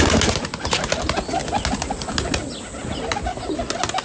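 Pigeons' wings flapping: a quick run of sharp claps in the first half-second, then scattered fainter flaps.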